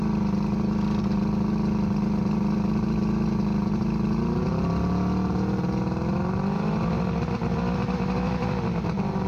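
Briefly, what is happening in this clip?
1978 Johnson 115 hp V4 two-stroke outboard engine running steadily.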